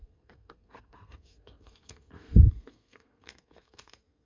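Light clicks and rustles of a trading card and a clear plastic card stand being handled, with one low thump about two and a half seconds in.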